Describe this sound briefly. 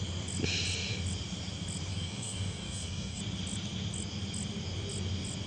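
Night insects, crickets among them, trilling steadily.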